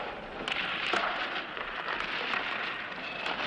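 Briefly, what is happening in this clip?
Ice hockey game sound: a steady crowd din in the arena, with sharp clacks of sticks and puck on the ice.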